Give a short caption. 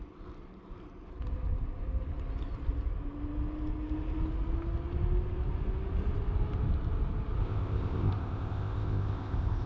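Wind buffeting the microphone of a moving bicycle, with a steady hum whose pitch wanders.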